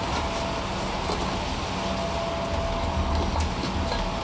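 A few light clicks and taps as a serpentine belt is worked around the alternator pulley, over a steady background hum with a faint high whine that comes and goes.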